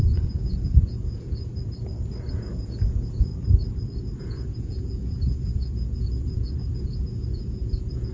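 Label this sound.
insect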